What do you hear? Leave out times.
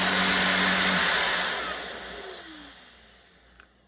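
LG CordZero cordless stick vacuum running on carpet with its powered nozzle, a steady whooshing motor noise with a low hum.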